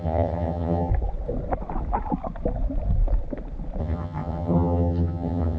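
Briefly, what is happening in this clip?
Muffled underwater sound from a camera held below the sea surface: a steady low rumble and gurgling of water moving around the camera, with a few brief sharp clicks.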